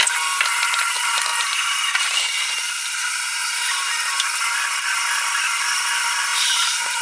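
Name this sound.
angle grinder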